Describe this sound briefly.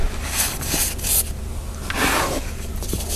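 Hands squeezing and digging through a pile of gritty baking soda and handling pressed baking soda blocks: a run of grainy crunching and scraping.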